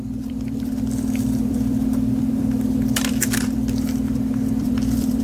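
Potting soil crumbling and crunching as hands work it off a young philodendron's root ball, with a few faint crackles about three seconds in, over a steady low electrical hum.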